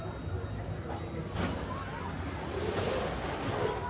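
Wind rumbling on the microphone over a background of crowd chatter and faint distant voices at an amusement park.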